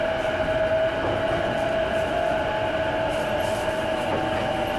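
Inside an E233 series electric train's motor car in motion: the traction motors and their inverter whining with several steady tones over the running rumble of the wheels, with two faint knocks from the track.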